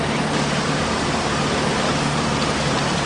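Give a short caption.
Steady drone of a river boat's motor under way, with an even rush of water and wind around the hull.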